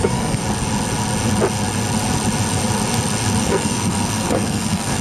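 Steady low rumble of wind buffeting an action camera's microphone and tyre noise from a road bike riding along a paved path, with a few faint ticks.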